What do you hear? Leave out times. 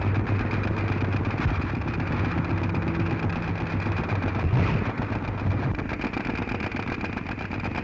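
Sustained rapid machine-gun fire mixed with gunshots.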